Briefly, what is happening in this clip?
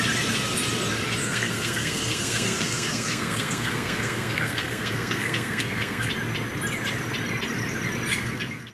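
Wild birds chirping and calling over a steady natural background.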